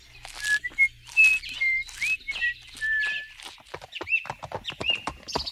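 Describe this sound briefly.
Birdsong.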